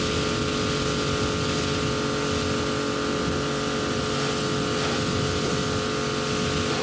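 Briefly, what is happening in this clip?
Electric pressure washer running: a steady motor-and-pump hum with the hiss of the water jet.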